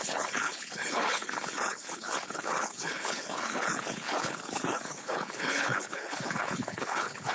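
Irregular crunching footsteps on snow, several a second, from rottweilers running about the snow.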